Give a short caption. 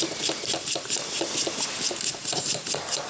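Hands working on a NAD C502 CD player's drive mechanism: irregular small clicks, taps and rubbing as parts are handled during disassembly.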